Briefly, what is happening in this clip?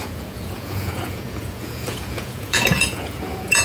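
Metal fork and spoon clinking and scraping against a glass plate in irregular bursts of sharp clicks, with chewing between them.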